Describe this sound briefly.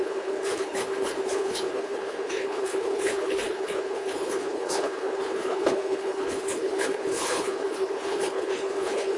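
Crisp puchka (pani puri) shells cracking and crunching as they are poked open with fingers and chewed, a run of short scratchy clicks over a steady hum.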